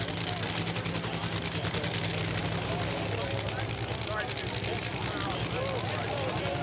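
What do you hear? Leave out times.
Drag-racing engines idling steadily, with no full-throttle run, under crowd chatter.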